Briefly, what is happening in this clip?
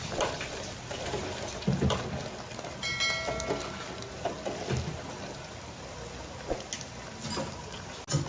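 Battered mussels deep-frying in hot oil in a deep fryer: a steady sizzle with scattered pops and crackles, and occasional clinks of a metal skimmer in the oil.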